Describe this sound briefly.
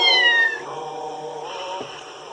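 A deaf cat meowing excitedly at her owner's return: several long, drawn-out meows that slide down in pitch.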